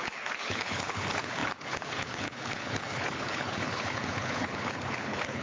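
Spectators applauding in an ice rink: dense, steady clapping that fills in about half a second in.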